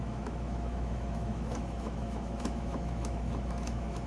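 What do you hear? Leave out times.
Steady hum of a running Manitowoc ice machine, with a thin steady tone over a low drone. Faint irregular clicks of a screwdriver turning out the screws along the top of its front panel.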